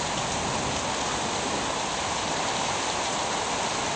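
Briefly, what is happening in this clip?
Steady heavy rain falling.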